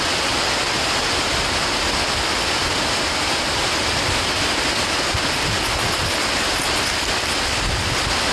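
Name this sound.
rushing noise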